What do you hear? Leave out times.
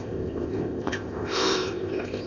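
Close-up wet chewing and lip-smacking as soft, sticky braised pork hock is eaten by hand, with scattered sharp mouth clicks and a few louder smacks. A steady low hum runs underneath.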